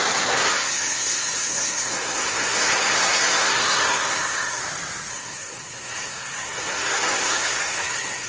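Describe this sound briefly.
Small sea waves breaking and washing up onto a sandy beach.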